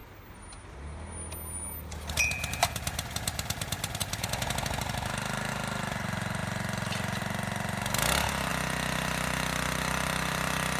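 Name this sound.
tiller engine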